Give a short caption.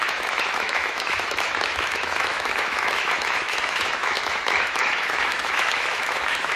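Audience applauding.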